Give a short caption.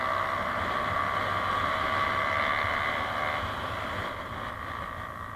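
Motorcycle engine and road noise while riding in traffic.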